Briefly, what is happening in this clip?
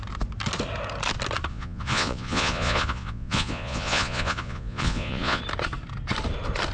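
Nerf Elite 2.0 Commander foam-dart blaster fired rapidly.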